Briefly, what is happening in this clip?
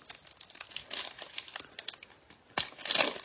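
Plastic cello wrappers of Panini Mosaic football card packs crinkling and tearing as they are ripped open by hand, in irregular bursts.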